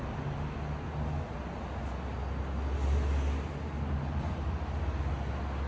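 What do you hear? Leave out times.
Road traffic on a busy city street: engines running and vehicles passing, under a heavy, shifting low rumble.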